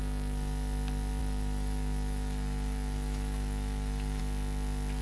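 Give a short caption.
Steady electrical mains hum with its stack of overtones. A few faint clicks of typing on a computer keyboard are scattered through it.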